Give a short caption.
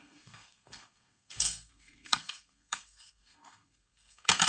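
Plastic handling noises as a laptop and its battery pack are picked up and the battery is fitted into the laptop: scattered clicks and rustles.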